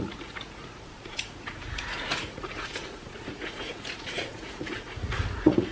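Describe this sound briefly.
Two people eating noodle soup.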